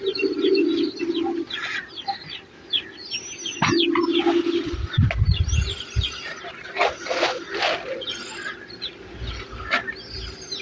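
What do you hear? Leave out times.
Small birds chirping outdoors, many short calls overlapping throughout, over a faint low hum that comes and goes.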